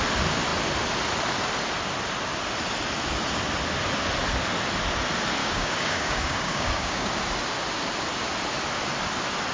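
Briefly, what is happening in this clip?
Low surf on a sandy beach: small waves breaking and washing up the shore in a steady hiss that swells and eases a little.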